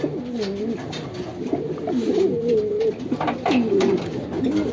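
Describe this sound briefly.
Many domestic pigeons in a loft cooing at once, their overlapping, wavering coos running on without a break.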